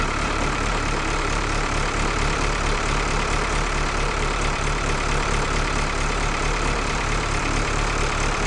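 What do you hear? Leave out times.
Lull telehandler's diesel engine running at a steady idle-like speed while it creeps its forks up to a loaded trailer.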